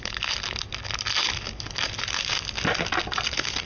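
Foil wrapper of a Yu-Gi-Oh! booster pack crinkling as it is torn open, in a run of crackles, the loudest about one and a half and three seconds in.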